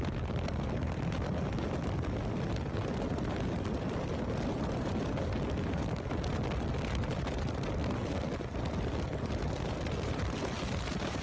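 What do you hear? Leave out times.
Aircraft engine running steadily, heard from inside the cabin with wind buffeting the microphone.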